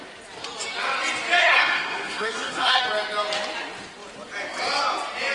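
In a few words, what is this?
shouting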